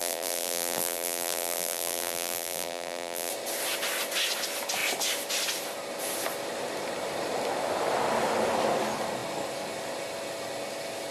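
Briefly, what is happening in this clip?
A steady mechanical hum under intermittent rubbing and hissing noises of workshop work.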